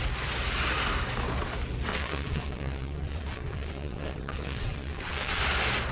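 A cleaner-soaked sponge squeezed and kneaded by gloved hands in foamy soap and scouring-powder paste: wet squelching and crackling suds that swell about half a second in and again near the end, with one sharp click in between.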